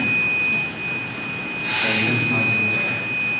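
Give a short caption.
Piezo buzzer of an Arduino motion-sensor alarm sounding one steady high-pitched tone without a break.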